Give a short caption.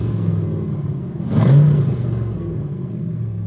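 Factory Five Racing Cobra replica's V8 through its side-exit exhaust, idling and blipped up several times.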